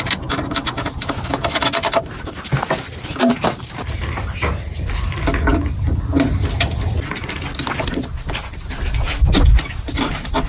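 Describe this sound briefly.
Scattered light clicks and rustling as plug connectors are pushed and twisted into the front-panel sockets of a plasma cutter and the rubber-jacketed leads are handled.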